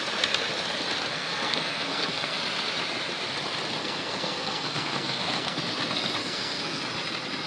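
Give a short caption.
Hornby OO-gauge model trains running round a layout: a steady whir of small electric motors and wheels rolling on the track.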